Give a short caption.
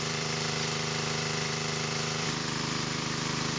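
Small petrol engine driving a water pump, running steadily at constant speed.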